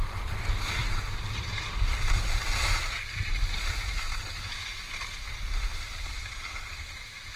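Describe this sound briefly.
Wind buffeting the microphone of a camera carried by a skier on the move, a gusting low rumble, over the steady hiss of skis sliding on groomed snow.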